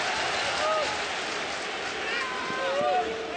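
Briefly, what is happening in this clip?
Football stadium crowd noise.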